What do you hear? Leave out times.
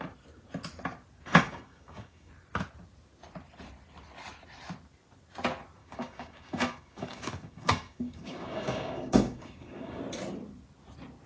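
Wallets being handled in a drawer: quiet, irregular taps and clicks as leather and metal card wallets are touched, lifted and set back down, with a few short rustles.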